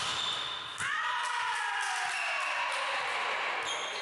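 A volleyball is struck twice, a second apart. Then several players shout together in one long cheer that slides down in pitch, celebrating the point.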